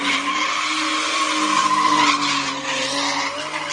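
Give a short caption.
Two cars sliding through a bend with tyres squealing over hard-revving engines.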